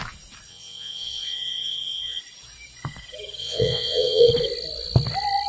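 Crickets trilling steadily in the night. Several sharp thumps come in the second half, along with a short falling tone near the end.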